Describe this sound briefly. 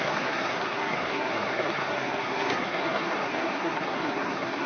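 Flatbed tow truck's engine running steadily while a car is winched up onto its bed.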